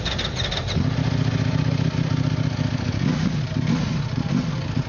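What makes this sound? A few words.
motorcycle engine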